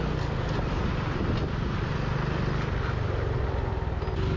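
Motorcycle engine running steadily while riding at low speed.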